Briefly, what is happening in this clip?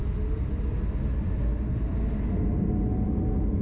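Airbus A220-100's Pratt & Whitney PW1500G geared turbofan engine in reverse thrust on the landing rollout, with a squeaky spooling whine from the reversers.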